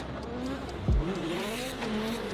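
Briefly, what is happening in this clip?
Drift car at full throttle, its engine note swinging up and down again and again as the throttle is worked, with tyres squealing as the car slides.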